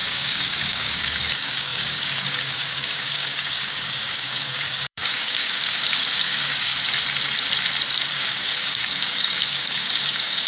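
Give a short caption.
Hot oil sizzling steadily in a wok as crabs.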